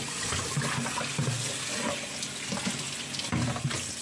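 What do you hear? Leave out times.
Kitchen tap running onto a plucked whole chicken in a plastic basin in a steel sink, with irregular splashes and knocks as hands rub and turn the bird to rinse off the salt.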